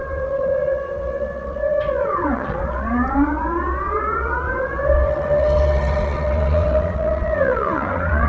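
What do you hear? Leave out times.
Outdoor warning siren wailing: a chord of several tones that drops quickly in pitch, climbs slowly back up and holds.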